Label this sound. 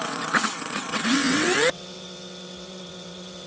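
chainsaw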